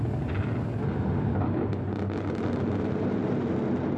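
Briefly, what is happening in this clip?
A fireworks barrage: many shells and cascades going off at once, a continuous dense crackling and banging that blends into one steady noise.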